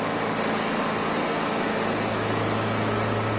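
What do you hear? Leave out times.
Wood-Mizer LT50 portable band sawmill running steadily and loudly, its engine and band blade sawing lengthwise through a pine log, with a strong continuous low hum.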